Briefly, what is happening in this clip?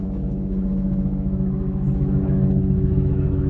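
A steady mechanical hum, like a motor running nearby, holding several even tones without change.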